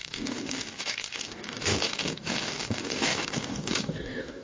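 Small clear plastic bag crinkling in the fingers as it is handled and opened, a run of short irregular crackles.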